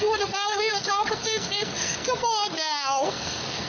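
Two women laughing hard in short repeated bursts, with one long falling-pitch cry near the end.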